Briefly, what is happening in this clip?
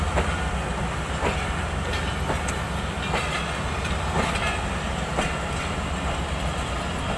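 Pakistan Railways passenger coaches of the Allama Iqbal Express rolling past on the track: a steady low rumble with irregular clacks of wheels over the rail joints.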